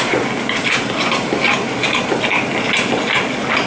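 A person chewing a mouthful of soft, chewy gnocchi close to the microphone: quiet, irregular small wet mouth clicks, a few each second.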